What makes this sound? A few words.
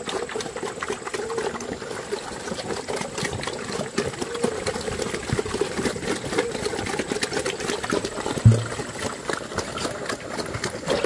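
water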